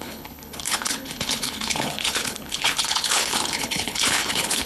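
Foil wrapper of a baseball card pack being torn open and crumpled by hand: a run of crinkles and crackles that grows denser and louder toward the end.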